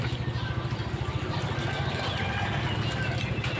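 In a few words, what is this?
rooster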